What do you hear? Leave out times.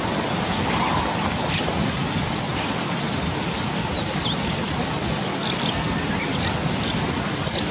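Wild birds chirping now and then, short high calls scattered through.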